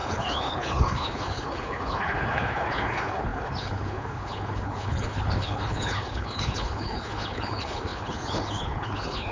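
Many short, high bird chirps and call notes from several songbirds, scattered through the whole stretch, over a steady low rumble.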